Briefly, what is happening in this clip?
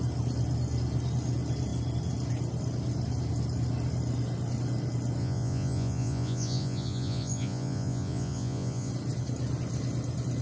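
Steady low drone of an engine-driven machine running, likely the compressor that is later said to frighten the geese off.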